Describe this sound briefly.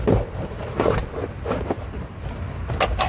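Handling noise from a plastic portable car fridge being fitted onto a car seat: a string of sharp knocks and clicks against its plastic case and strap, with a brief rustle of a plastic bag.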